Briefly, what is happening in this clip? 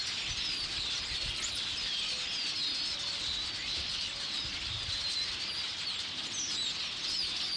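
A large flock of swallows calling overhead: a dense, steady chatter of many short, high chirps. A few low rumbles come through.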